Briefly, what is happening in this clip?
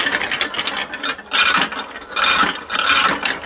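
Several white marbles rolling and clattering down a plastic building-block marble run. A running rattle is broken by clicks and knocks as they drop onto and bump along the plastic track, with a few short pauses between runs.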